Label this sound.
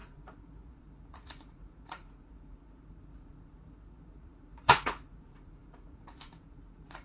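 toy blaster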